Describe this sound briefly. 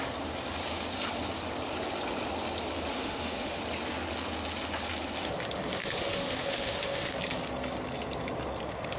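Fish fillets frying in hot peanut oil: a steady sizzle.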